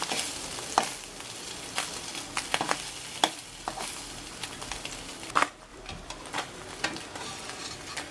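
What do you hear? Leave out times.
Slices of Spam sizzling as they fry in a metal pan, with frequent sharp taps and scrapes of a metal slotted spatula turning and pushing them.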